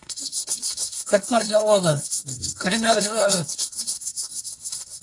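Quick, even rasping strokes of a hand tool worked back and forth on PVC pipe, with men's voices talking over it.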